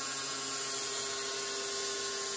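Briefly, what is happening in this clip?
Handheld angle grinder with an abrasive cutting disc cutting a steel sheet, a loud steady whine.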